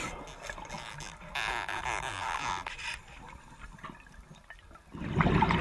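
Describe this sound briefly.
Underwater breathing through a diver's regulator.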